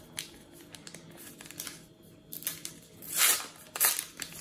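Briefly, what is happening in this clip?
Panini Adrenalyn XL trading card packet handled and torn open by hand.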